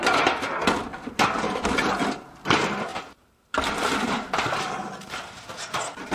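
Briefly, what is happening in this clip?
Siding and trim being pried off a house wall and dropped: a busy run of clanks, knocks and clatter.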